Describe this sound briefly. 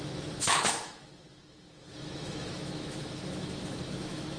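Steady machine hum of a workshop.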